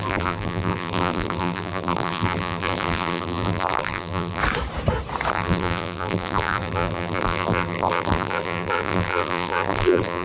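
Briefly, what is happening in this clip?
Golden retrievers panting, with irregular crunching and rustling of footsteps on dry leaf litter and twigs along a forest trail.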